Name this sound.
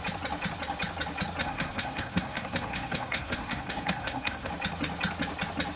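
model engine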